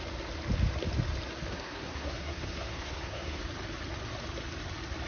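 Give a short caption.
Koi pond water trickling and splashing steadily over rocks, with a faint steady hum underneath.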